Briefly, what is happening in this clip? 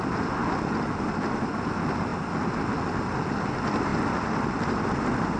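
Steady wind rush and running noise of a BMW R1200RT boxer-twin touring motorcycle cruising along a road, heard from the rider's helmet camera with wind on the microphone.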